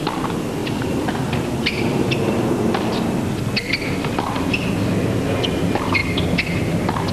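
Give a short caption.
Hard-court tennis point heard over a low crowd murmur: sharp pops of the ball off racket and court.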